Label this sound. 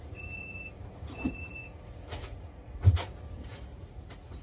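refrigerator alarm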